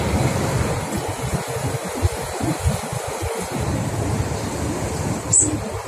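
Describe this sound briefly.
Outdoor background noise.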